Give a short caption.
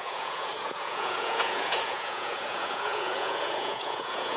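Steady high-pitched insect chorus, a single unbroken whine, over a softer continuous hiss.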